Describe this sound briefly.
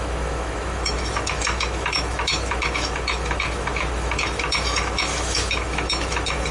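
Ragdoll kitten pawing at a glass bathroom scale.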